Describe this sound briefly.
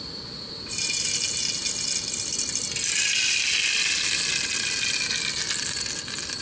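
Cooking oil poured in a thin stream into a hot aluminium saucepan over an alcohol-burner flame, sizzling.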